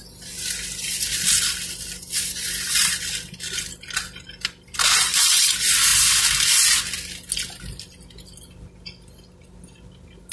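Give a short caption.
Close-up eating sounds of a foil-wrapped burrito: chewing mixed with the crackly crinkling of the aluminium foil and paper wrapper, in two long stretches with quieter pauses between.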